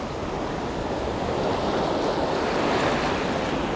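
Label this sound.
ocean waves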